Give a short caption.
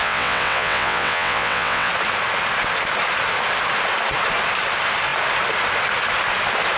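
Heavy rain falling steadily, a continuous even hiss with a few sharper drips or taps standing out now and then.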